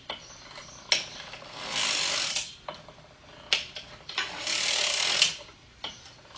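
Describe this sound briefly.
Hand-cranked circular sock machine knitting round after round.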